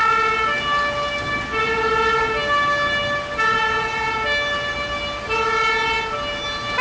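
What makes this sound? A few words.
siren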